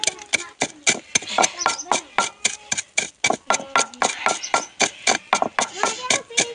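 A wooden pestle pounding whole coriander seeds in a mortar: an even run of knocks, about three to four strikes a second.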